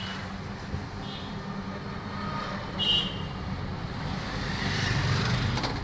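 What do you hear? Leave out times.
Traffic and engine noise heard from inside a moving tempo (shared rickshaw): a steady low drone with road noise.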